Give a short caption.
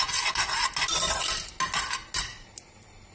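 A spoon scraping and stirring in a metal pressure cooker on the stove as ghee heats and sizzles.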